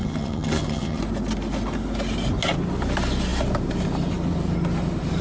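Handling noise from an aftermarket plastic and leatherette armrest console being turned over in the hands: a few light clicks and rubs, over a low steady hum.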